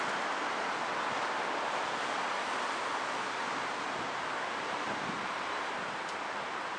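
Steady outdoor street ambience: an even background rush of city noise with no distinct events.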